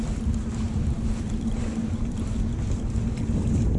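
Wind buffeting the microphone over a steady low engine hum, as of a boat running on the harbour.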